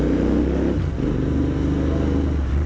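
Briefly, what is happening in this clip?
Royal Enfield Interceptor 650's parallel-twin engine, fitted with an aftermarket exhaust, running loudly while being ridden.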